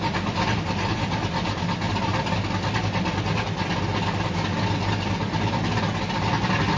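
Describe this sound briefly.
Classic cars' engines running as they drive slowly past one after another.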